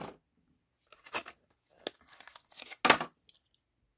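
Clear plastic blister packaging of a 1:64 diecast car being pulled open and torn. A few short crinkles and tearing sounds come between about one and three seconds in, then one sharp crackle, the loudest, just after three seconds.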